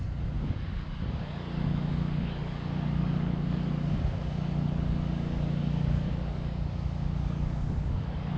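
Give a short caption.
Wind buffeting the camera microphone, heard as a steady low rumbling hum with a few light clicks and taps.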